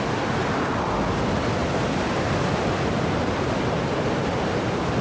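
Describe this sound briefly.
Whitewater rapids of a big river rushing and churning over boulders: a steady, loud rush of water.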